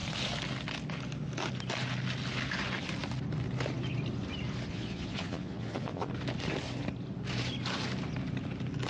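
Heads of lettuce being cut off with a knife and set into a plastic crate: rustling and crunching leaves with scattered sharp clicks and knocks, over a faint steady low hum.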